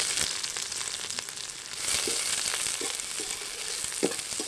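Sliced onions sizzling in hot mustard oil in a metal kadai, stirred with a spatula that scrapes the pan now and then. The sizzle swells about two seconds in.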